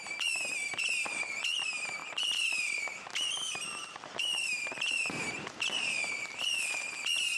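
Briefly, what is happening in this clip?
Fireworks going off.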